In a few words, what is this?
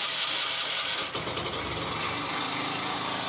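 generator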